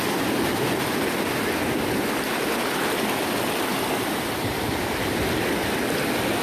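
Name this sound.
ocean waves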